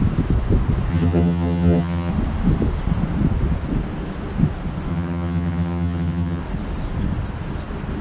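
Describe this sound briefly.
A low rumble.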